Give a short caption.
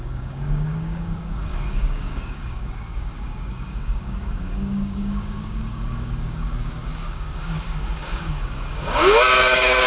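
Low rumble of a car and traffic heard from inside the cabin.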